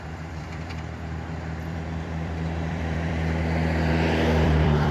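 Road traffic: a motor vehicle's engine drone that grows steadily louder as it approaches, loudest about four and a half seconds in.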